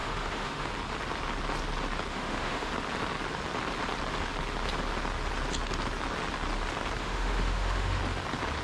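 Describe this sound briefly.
Heavy rain falling steadily, a dense, unbroken hiss of drops on the ground and surfaces. A low rumble comes and goes underneath.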